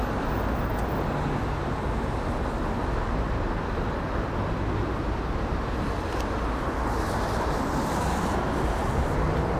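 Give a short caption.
Street traffic: a steady rumble of passing cars.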